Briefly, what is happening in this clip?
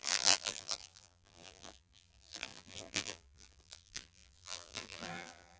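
A hockey card pack's wrapper being torn open and crinkled by hand.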